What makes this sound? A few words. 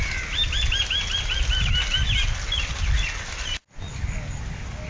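bird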